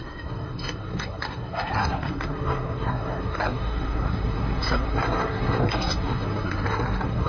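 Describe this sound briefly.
Irregular light clicks and scrapes from an iron hanging bracket, its chain and a wall clock's case being handled and fitted together, over a steady low hum.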